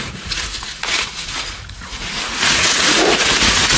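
Bubble wrap and packing paper rustling and crinkling as a part is unwrapped and lifted out of a shipping box. It is faint at first, with a single click about a second in, and the crackly rustling grows louder after about two and a half seconds.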